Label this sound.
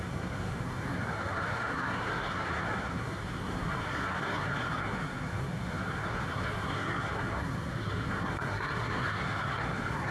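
waves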